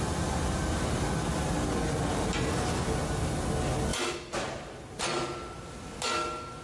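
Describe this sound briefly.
Hammer striking a small laser-welded steel tab on a steel welding table, about a dozen sharp metallic blows with a short ring after each.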